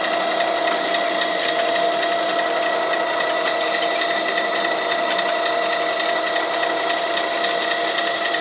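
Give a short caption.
Wheeler-Rex 6590 six-inch pipe threading machine running steadily under its gear drive and condenser motor, giving an even mechanical hum with a few steady tones.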